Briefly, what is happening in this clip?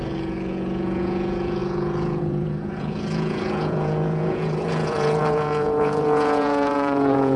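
Aerobatic biplane's propeller engine running through manoeuvres, its pitch rising and falling several times as the plane climbs, dives and passes.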